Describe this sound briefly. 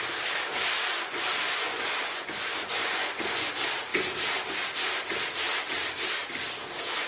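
Sandpaper on a hand sanding block rubbing over a car trunk lid's paint and body filler, in a steady rhythm of quick back-and-forth strokes. This is block sanding to level the panel's highs and lows before primer.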